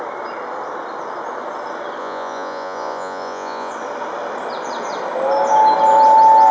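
Steady outdoor background hiss with faint bird chirps, then about five seconds in a steam locomotive's three-chime whistle, the LNER A4 Pacific 60007 Sir Nigel Gresley's, sounds a loud held blast of several tones together.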